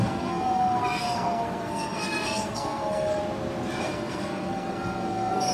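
Traction motor and inverter whine of a Sydney Trains Millennium (M-set) electric train with Alstom IGBT-VVVF propulsion, heard from inside the carriage: several tones falling slowly in pitch as the train slows, over a steady running hum. A thump about a quarter-second in, and brief high squeaks and rattles from the running gear and car body.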